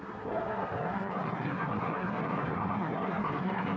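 Train whistle sounding a chord of steady notes for about a second, then the train running loud and noisy.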